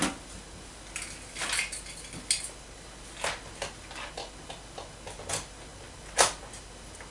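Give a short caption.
Hard objects being handled and set down on a cluttered workbench: a string of separate knocks and clicks.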